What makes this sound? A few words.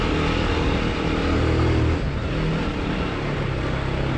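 motorcycle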